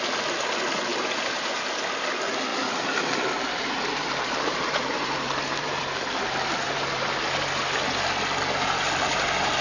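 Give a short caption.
A shallow mountain creek running over rocks, giving a steady rush of flowing water with small cascades.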